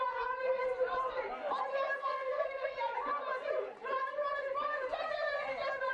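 Loud, high-pitched shouting voices, continuous with only brief dips, no words made out.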